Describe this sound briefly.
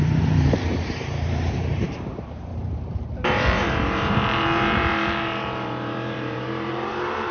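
Race car engines at a drag strip.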